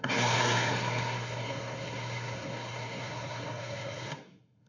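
Food processor with its S-blade grinding raw almonds and dried coconut toward a fine, flour-like powder. The motor starts, is loudest just after it starts, runs steadily with a low hum for about four seconds, then cuts off suddenly.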